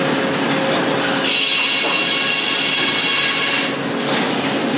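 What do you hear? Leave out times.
Sawmill circular headsaw running as a shotgun-feed carriage drives a log through it, making a cut.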